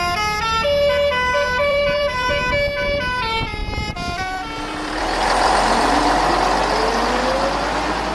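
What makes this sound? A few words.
bus horn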